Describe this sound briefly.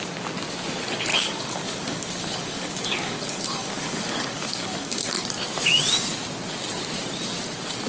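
Galápagos giant tortoise biting and tearing off leaves held out to it: a few faint, scattered crunches. Several short bird chirps sound between them.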